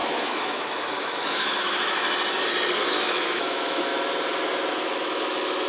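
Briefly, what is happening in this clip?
Steady whirring of 1/14-scale RC construction models running, electric drive and hydraulic pump.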